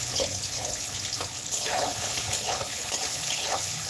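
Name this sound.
frying onion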